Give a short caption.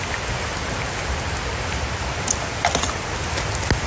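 Scattered glass-and-metal clinks and knocks as tea glasses are moved on a metal serving tray and a metal tea kettle is handled and set down.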